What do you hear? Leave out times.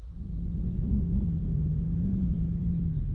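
A four-wheel drive running along a gravel road under a steady low rumble.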